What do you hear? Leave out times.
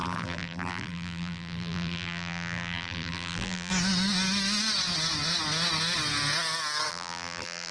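Motocross dirt-bike engines revving hard and changing gear as they ride the track, their pitch rising and falling over and over.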